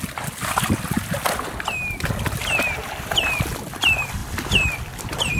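Cattle wading in shallow floodwater, water sloshing and splashing around their legs. From about one and a half seconds in, a bird repeats a short high call that falls in pitch, about three calls every two seconds.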